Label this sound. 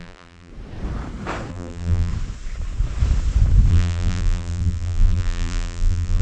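wind noise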